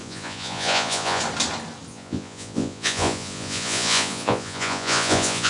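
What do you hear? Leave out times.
Hands rummaging among plastic fish-shipping bags inside an insulated box liner: irregular crinkling and rustling with scattered clicks and light knocks, in several bursts.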